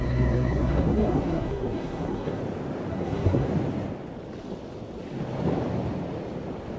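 Ocean surf breaking on a beach: a steady wash of waves that swells and ebbs, dipping about three and a half seconds in and building again about a second later.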